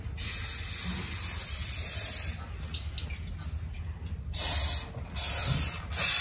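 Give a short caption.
Aerosol olive oil cooking spray hissing in a series of short and long bursts as it coats round aluminium baking trays.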